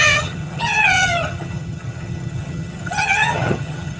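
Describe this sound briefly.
A kitten meowing repeatedly.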